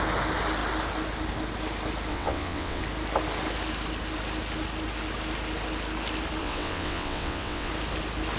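Fishing boat's engine running steadily under wind and sea noise, with a low rumble and one steady hum. Two light knocks sound a few seconds in.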